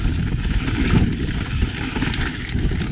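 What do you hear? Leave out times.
Enduro mountain bike ridden fast down a dry, loose, dusty trail: a constant rush of tyres over dirt and wind, with frequent knocks and rattles from the bike.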